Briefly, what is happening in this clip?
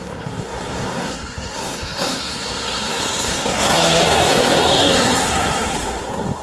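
Small mini dirt bike engine revving up and down as the bike rides around.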